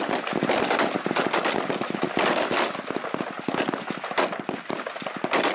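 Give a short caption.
Many rifles firing at once on a rifle range.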